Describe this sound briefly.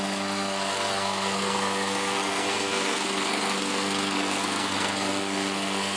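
Single gas engine of a remote-controlled, converted Craftsman walk-behind lawn mower running steadily as the mower drives across the lawn.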